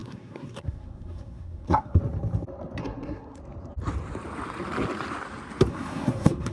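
Stunt scooter wheels rolling over concrete, with a few sharp clacks as the scooter hits the ground.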